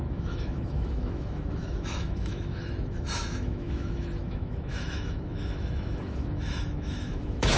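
A steady low drone of a C-130 transport plane's cabin, with a few short breathy gasps, then a sudden loud bang about three-quarters of the way through, followed quickly by a second bang.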